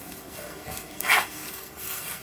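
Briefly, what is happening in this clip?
Fingers rubbing ghee across a round chapati rolling board to grease it, with a few short swishes of skin sliding over the board's surface, three of them clearly stronger than the rest.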